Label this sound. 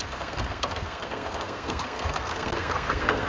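rain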